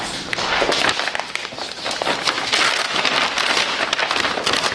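Brown paper shopping bag crinkling and rustling as it is handled and opened: a dense, continuous run of crackles.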